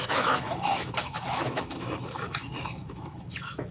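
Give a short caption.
A person biting and chewing freezer frost and hollow ice, in irregular crunches throughout.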